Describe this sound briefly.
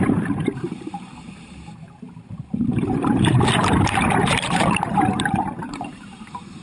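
A scuba diver breathing through a regulator underwater.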